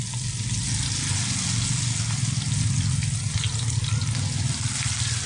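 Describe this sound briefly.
Battered breadfruit sticks deep-frying in hot oil in a pan: a steady sizzle and crackle of bubbling oil.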